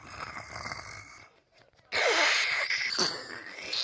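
A person's breathy, noisy vocal sounds: a softer stretch first, then a louder one from about halfway through, with the pitch sliding down.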